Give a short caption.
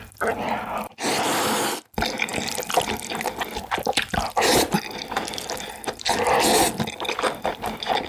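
Close-miked eating of black-bean-sauce (jjajang) ramyeon noodles and rice.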